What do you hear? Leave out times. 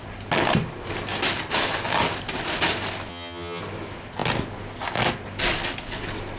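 Feathers being plucked by hand from a wood pigeon's breast: a run of short, irregular ripping sounds as tufts tear out of the thick skin.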